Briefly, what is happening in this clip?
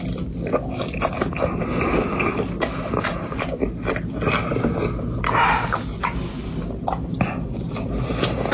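A person chewing food close to the microphone, with many small wet mouth clicks throughout, over a low steady hum.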